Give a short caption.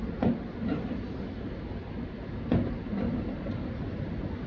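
Aerial fireworks shells bursting: a long run of sharp bangs at irregular intervals, some in quick pairs, over a steady low rumble.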